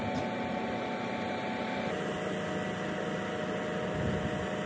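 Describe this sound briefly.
Kubota M4-071 tractor's four-cylinder turbodiesel running steadily at a raised 2,200 rpm while its diesel particulate filter regenerates.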